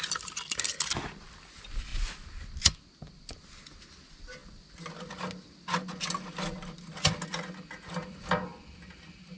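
Cherry-wood kindling sticks and paper being handled in the steel firebox of a small wood stove: scattered dry clicks, knocks and rustles, with one sharp knock about three seconds in and another run of clicks in the second half.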